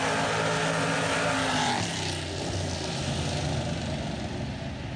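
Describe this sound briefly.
A drag-racing car accelerating hard down the strip.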